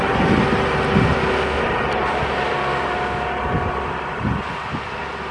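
Ashok Leyland diesel bus passing close by and pulling away, its engine rumble fading steadily as it goes, with some wind on the microphone.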